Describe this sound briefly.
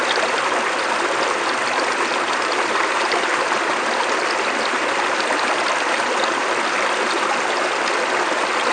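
Small forest stream running over rocks in a little cascade.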